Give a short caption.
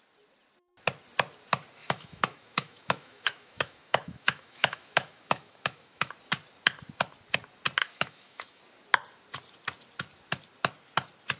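Wooden pestle pounding pineapple in a carved wooden mortar.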